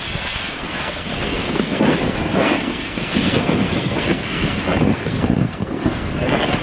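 Wind buffeting the microphone, with skis scraping and hissing through chopped-up, tracked snow in uneven surges as the skier turns down a steep slope.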